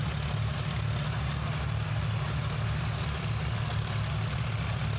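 Several tractor diesel engines running together under load as they pull tillage implements through the soil: a steady, low hum that holds at an even level.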